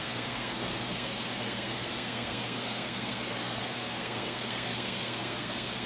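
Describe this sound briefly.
Steady rushing hiss of running aquarium water circulation, water draining through the overflows and pumps turning it over, with a faint low hum underneath.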